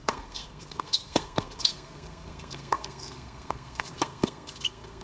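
Tennis rally on a hard court: sharp pops of rackets striking the ball and the ball bouncing on the court, a dozen or so at uneven intervals.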